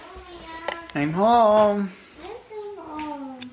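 A house cat meowing three times in long drawn-out calls, the middle one the loudest.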